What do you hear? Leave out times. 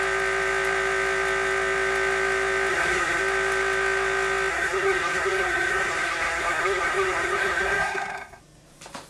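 Van de Graaff generator running: its electric motor and belt make a steady whir with a constant hum tone, as the dome holds a charge strong enough to make a wig's hair stand on end.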